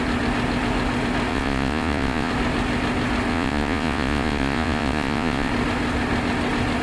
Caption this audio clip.
heater blowing 01
I recorded a heater. Could work for any sort of fan though.